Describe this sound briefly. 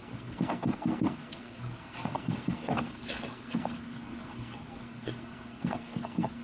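Soft tapping of a paint-loaded sponge being dabbed onto a canvas, in short irregular clusters of taps.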